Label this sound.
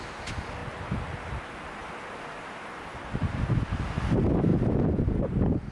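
footsteps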